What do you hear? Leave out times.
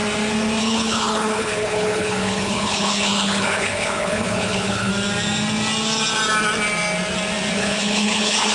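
Several racing go-kart engines running hard as the karts circulate and pass, their pitch rising and falling over and over.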